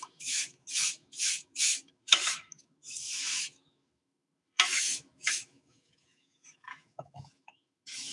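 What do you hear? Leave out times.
Scraping strokes on an enamel tray as liquid watercolor paint is scraped off it into a small jar.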